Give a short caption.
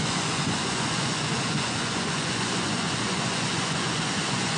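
Steady rushing splash of a large fountain's water jets falling into its basins.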